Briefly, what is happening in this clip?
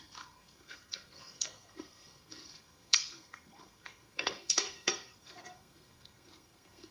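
Close-up eating sounds: chewing, with chopsticks and a spoon clicking against a bowl of noodle soup. Many small scattered clicks.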